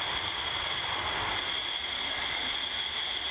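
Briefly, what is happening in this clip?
Wind and engine noise at the open door of a propeller jump plane in flight.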